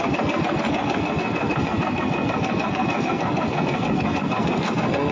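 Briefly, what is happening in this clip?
Engine of a small motorized outrigger fishing boat running steadily, heard from on board.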